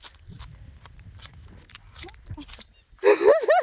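Footsteps on dry grass and dirt, then about three seconds in a woman bursts into loud, high-pitched laughter in quick repeated peals.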